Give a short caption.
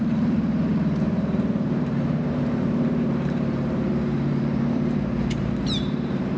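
Large sportfishing yacht's inboard engines running with a steady low drone as it cruises past.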